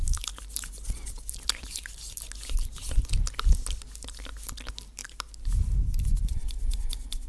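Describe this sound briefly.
ASMR mouth sounds close to the microphone: rapid wet clicks and smacks of lips and tongue in a dense crackle, with louder clusters now and then.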